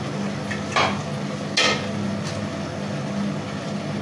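Slotted metal spatula knocking against an aluminium cooking pot twice while turning fish curry, the second knock louder, over a steady low hum.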